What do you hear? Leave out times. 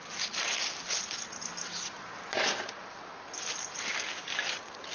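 Tungsten tip of a metal survival baton striking brick and stone.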